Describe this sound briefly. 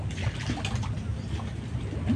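Water sloshing and splashing as a person wades through muddy swamp water, going from knee-deep to waist-deep, in irregular separate splashes.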